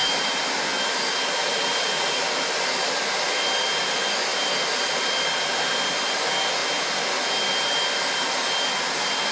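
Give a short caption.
An electric blower motor running steadily: a constant airy whir with a faint high whine over it.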